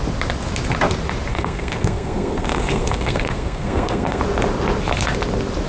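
A small plastic sauce packet squeezed in gloved hands over glazed chicken drumsticks: crinkling plastic and sauce squirting out, heard as a string of many short, irregular crackles and clicks.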